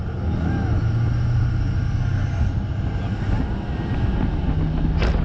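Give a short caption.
Parasail boat underway: its engine runs with a low, steady hum under wind and rushing water.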